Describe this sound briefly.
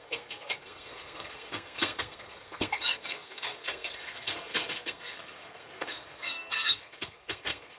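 Metal parts of a clutch plate being rubbed and filed by hand, with repeated scraping strokes and scattered metallic clinks and taps.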